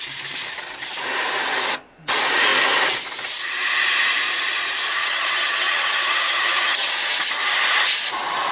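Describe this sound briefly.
Compressed-air blow gun hissing as it blows dust out of a microwave oven's vent holes.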